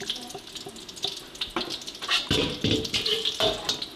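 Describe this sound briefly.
A ladle serving thick chicken curry into a ceramic tureen: sauce pouring and splashing, with several clinks of the ladle against the bowl.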